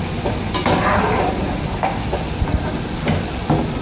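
Freshly fried, crisp ribbon pakoda (gram-flour strips) handled on a ceramic plate: faint crackling with a few sharp clicks about a second apart. It is the crunchy sound of well-crisped pakoda.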